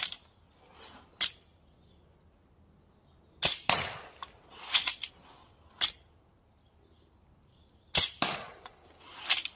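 Compound bow with a steel-ball magazine launcher being shot repeatedly: sharp snaps of the bowstring release and launcher, each with a brief rushing tail, in three clusters about four seconds apart.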